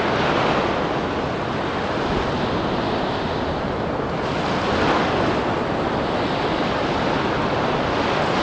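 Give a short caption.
Small sea waves breaking and washing up a sandy beach.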